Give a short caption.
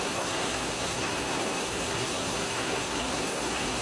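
1993 Sakurai SC 102 DX screen-printing line running: a steady mechanical whir from its conveyor and the dryer's blowers.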